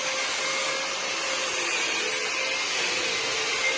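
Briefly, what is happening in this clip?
Electric angle grinder cutting metal pipe: a steady high-pitched whine over a gritty hiss, the pitch wavering slightly as the disc bites.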